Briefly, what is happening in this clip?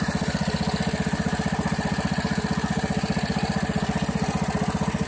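Wisconsin air-cooled single-cylinder engine of a 1948 Gibson Model D tractor, running steadily.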